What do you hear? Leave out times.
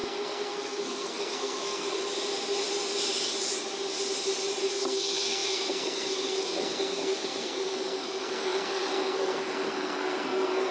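N700-series Shinkansen train running slowly past: a steady hum holding one tone.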